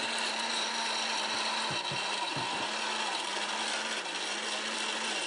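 ORPAT electric mixer grinder running at speed, its motor and blades grinding turmeric into a paste in the steel jar. The steady motor hum dips briefly in pitch near the end.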